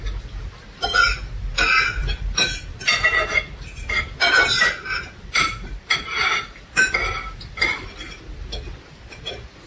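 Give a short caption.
Cutlery clinking and scraping on dinner plates as several people eat, in irregular, scattered clinks.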